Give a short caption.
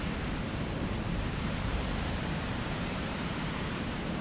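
Steady rush of a creek's water tumbling over rocks in a canyon below, an even hiss that does not let up.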